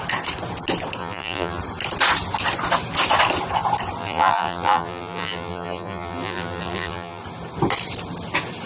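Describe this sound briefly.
Precision screwdriver driving the small screws of a 2.5-inch laptop hard drive's controller board: irregular small clicks and ticks of the bit in the screw heads and the tool and drive being handled, often several in quick succession.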